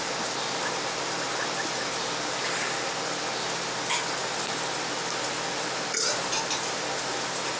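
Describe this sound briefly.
A man gulping down raw eggs and mustard.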